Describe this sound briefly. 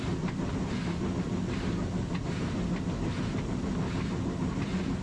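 Metre-gauge steam train running steadily on the rack-and-pinion section of the Furka mountain line, with a regular, evenly spaced beat over a continuous low rumble.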